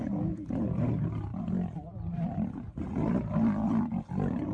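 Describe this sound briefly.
A lion and a tiger fighting, roaring almost without a break.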